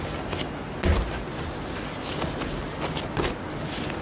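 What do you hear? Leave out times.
Yeast dough being kneaded and rounded by hand on a bamboo cutting board: quiet pressing and rubbing.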